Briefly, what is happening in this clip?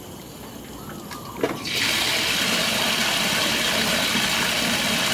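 Water from an outdoor wall tap pouring and splashing into a metal basin already partly full of water.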